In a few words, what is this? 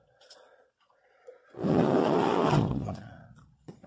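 handling noise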